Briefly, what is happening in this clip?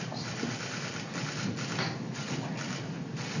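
Steady hiss of room noise with several short, sharp clicks and rustles scattered through it, as people move about a courtroom.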